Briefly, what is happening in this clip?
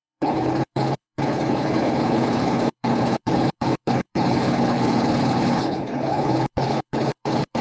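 Domestic electric sewing machine running steadily as it stitches a seam through lining fabric, a motor hum broken by many brief, complete dropouts in the sound.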